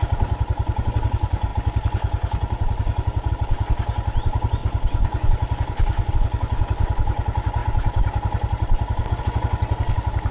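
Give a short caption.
Royal Enfield Himalayan's single-cylinder engine running at low speed while the bike is ridden over a rough, rocky dirt track. Irregular knocks and clatter come from the bike jolting over the rocks.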